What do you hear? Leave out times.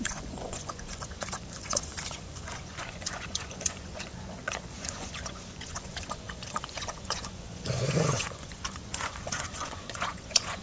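Dogs eating dry kibble from a metal bowl: irregular crunching and clicking throughout.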